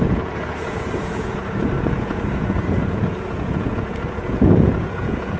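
Volvo L70D wheel loader's diesel engine working as the loader drives up and lifts its loaded bucket to tip it. Low gusts of wind rumble on the microphone, the strongest about four and a half seconds in.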